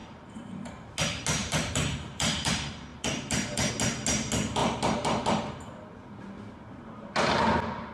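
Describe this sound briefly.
Hand hammer striking a window air-conditioner fan motor shaft clamped in a bench vise, during a bearing change: a few blows, a pause.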